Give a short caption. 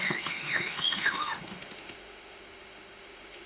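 Casdon toy Hoover Electron 1100 washing machine turning its drum, its suspension squeaking over and over in quick rising and falling squeals over a steady hum.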